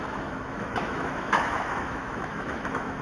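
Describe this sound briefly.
Ice hockey play on a rink: skate blades scraping and carving on the ice.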